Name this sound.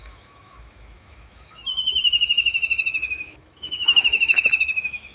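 bird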